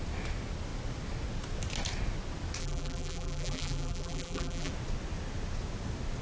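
Scattered light clicks and taps from a playing kitten's claws and paws on a plastic chair mat, the sharpest about two seconds in, over a steady low hum.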